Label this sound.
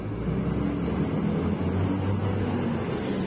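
bus engine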